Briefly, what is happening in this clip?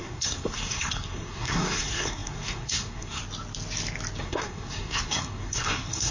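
Close-up chewing and lip smacks of someone eating rice and chicken curry by hand: a quick, irregular run of small clicks and smacks.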